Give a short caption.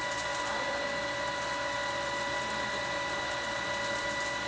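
Manual metal lathe running with a steady gear whine while turning the outside diameter of a steel workpiece.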